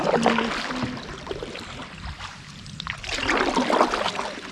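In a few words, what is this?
canoe paddle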